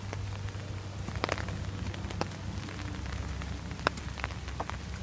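Steady rain falling, with single heavy drops tapping sharply now and then. The loudest taps come about a second and a half and four seconds in.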